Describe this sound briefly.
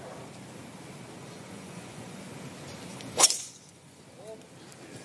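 A golf driver striking the ball off the tee.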